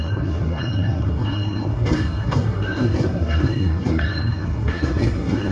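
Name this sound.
train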